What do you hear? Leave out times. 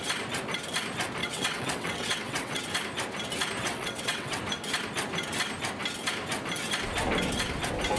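Multi-station bolt former (cold header) running, its heading and transfer strokes making a fast, even clatter of metallic knocks.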